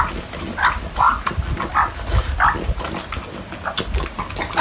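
A dog eating from a cast iron skillet, making short repeated sounds about two a second over a low rumble, as it keeps its food from the magpie beside it.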